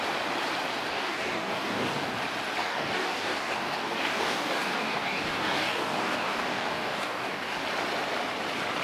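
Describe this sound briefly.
Waves washing against the shore: a steady rushing of water that swells and eases gently.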